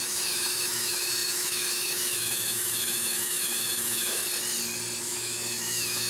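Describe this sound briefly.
Small electric motor of a Lego Technic 8258 Crane Truck whining through its plastic gears.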